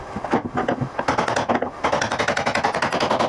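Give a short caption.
Angle grinder grinding on a metal boat deck.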